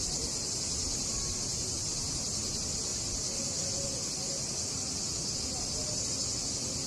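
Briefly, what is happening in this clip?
Chorus of cicadas buzzing, a steady high drone that never lets up.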